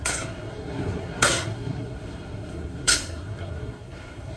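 Metal ladle scraping against a metal wok as cauliflower is stir-fried: four short scrapes, roughly one every second and a half.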